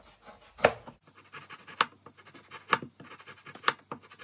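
A knife shaving a hard block of palm sugar: scratchy scraping strokes, with a sharp knock about once a second, four in all.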